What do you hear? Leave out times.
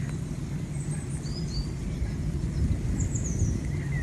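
Small songbirds giving short, high chirps and calls again and again, over a steady low rumble.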